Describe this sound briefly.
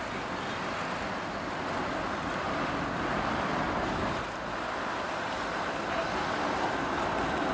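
Double-deck electric tram (Blackpool Balloon car) approaching along street tracks over steady traffic noise.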